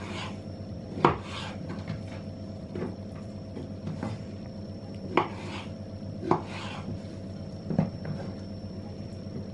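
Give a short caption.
Kitchen knife slicing boiled carrots into sticks on a wooden cutting board.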